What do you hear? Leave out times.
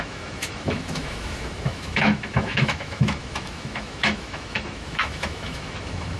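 Scattered clicks, knocks and bumps of someone handling things at a bedside table and moving about a small room.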